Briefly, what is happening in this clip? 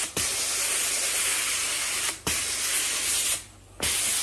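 Carpet pre-spray being sprayed onto carpet from a sprayer: a steady hiss, broken by four brief stops.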